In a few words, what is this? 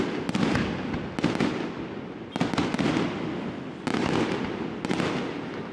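fireworks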